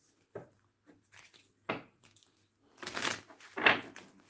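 Tarot cards being handled and shuffled: a couple of sharp single snaps, then a denser run of shuffling rasps about three seconds in.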